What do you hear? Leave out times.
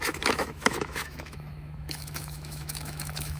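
Plastic crinkling and crackling as an instant-rice pouch and a plastic water bottle are handled and water is poured into the pouch.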